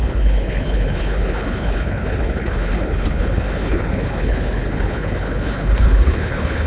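Egg bhurji frying in a wide iron pan over a gas burner: a steady sizzle and burner rush, with a few light clicks of the steel spatula against the pan.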